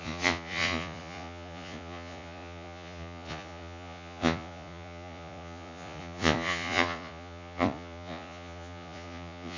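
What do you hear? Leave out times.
A kitchen knife cutting dried herring fillets on a cutting board, with a few sharp knocks of the blade against the board.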